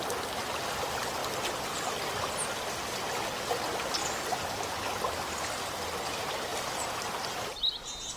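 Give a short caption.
Shallow river running over rocks: a faint, steady rush of water.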